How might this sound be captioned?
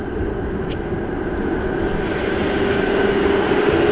Sound effects > Vehicles
Tram00043128TramPassing
tramway, vehicle, city, transportation, winter, field-recording, tram